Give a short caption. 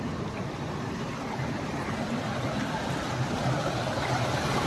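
Water rushing steadily over rocks in a shallow stream, with a small cascade pouring over a rock ledge and splashing into the pool below.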